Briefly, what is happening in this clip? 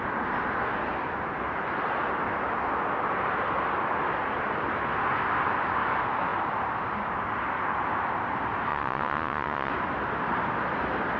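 Cars and trucks crossing a motorway viaduct.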